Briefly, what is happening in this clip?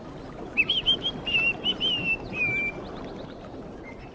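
Small parrots chirping in short whistled notes.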